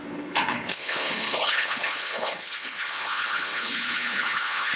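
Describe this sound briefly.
A Hypertherm Powermax65 plasma torch on a CNC table cuts a series of straight lines in 3/16-inch mild steel with a loud, steady hiss.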